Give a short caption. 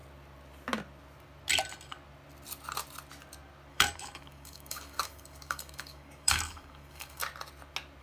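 Small objects being handled: scattered clicks, taps and clinks, a few of them sharp knocks, over a steady low hum.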